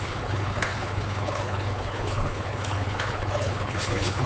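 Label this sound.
computer mouse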